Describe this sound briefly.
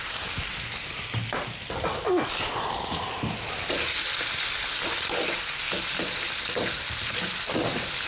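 Sliced carrots, asparagus and potato sizzling in oil in a frying pan, with a spatula stirring them and knocking against the pan now and then.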